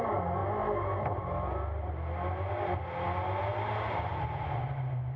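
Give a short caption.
Rallycross race car's engine heard on board at speed, revving up and down through gear changes.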